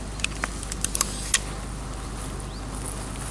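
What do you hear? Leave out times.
A handful of sharp, separate clicks from a carp rod's spinning reel being handled before a cast.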